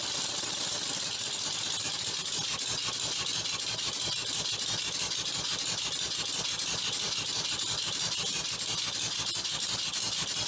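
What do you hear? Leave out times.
A homemade three-cylinder compressed-air engine running on shop air. It gives a loud, steady hiss of exhausting air made of very rapid, even pulses.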